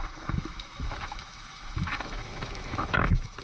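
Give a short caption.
Water sloshing and gurgling around the microphone, with scattered sharp knocks and clicks.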